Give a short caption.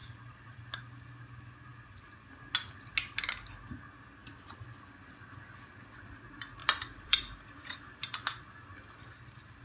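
Ginger-garlic paste frying in a stainless steel frying pan.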